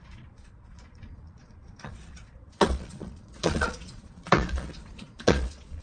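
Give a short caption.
Repeated sharp knocks and thuds of old bricks being worked loose from the top of a crumbling brick wall.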